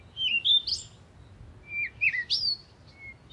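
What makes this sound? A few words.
bird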